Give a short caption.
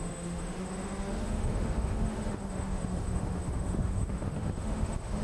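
Wind rushing over an FPV RC aircraft's onboard microphone, with the aircraft's motor and propeller droning and a faint steady high whine.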